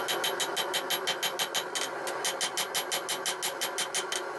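Hand hammer striking a hot 1084 steel knife blank on an anvil, with rapid, evenly spaced blows that stop shortly before the end. A steady hum runs underneath.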